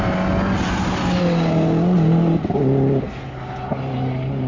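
Ford Focus RS Mk1 rally car's engine pulling hard at high revs through tight bends, its pitch rising and falling with throttle and gear changes, dropping sharply about two and a half seconds in before it settles into a lower, steady note. A burst of rushing hiss about a second in, likely tyre scrub.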